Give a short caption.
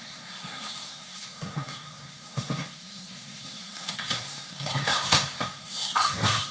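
Kitchen handling sounds: a plate and dishes knocking and clinking now and then, with a few clustered clatters.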